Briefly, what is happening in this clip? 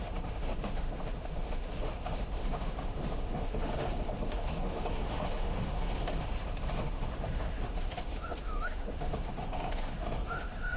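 VW T3 Syncro van driving over a rough gravel track, heard from inside the cab: a steady low engine and drivetrain rumble with repeated knocks and rattles from the bumpy surface.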